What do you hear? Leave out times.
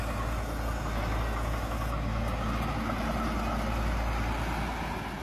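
Engine of a modified crawler tractor running steadily with a deep, low rumble.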